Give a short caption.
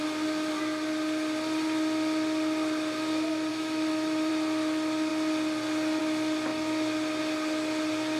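High-powered countertop blender running at high speed on a thick cashew-cheese mixture, with a steady motor whine.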